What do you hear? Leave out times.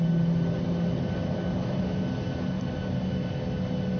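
Jet airliner engines heard from inside the cabin while taxiing: a steady whine made of several held tones.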